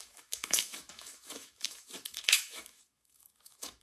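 Clear slime mixed with crushed eyeshadow being kneaded, squeezed and pressed by hand: an irregular run of short sticky clicks and crackles, loudest about two and a half seconds in and thinning out near the end.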